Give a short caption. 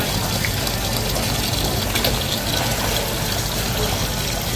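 Running water, a steady rushing hiss, with a few faint clicks over it.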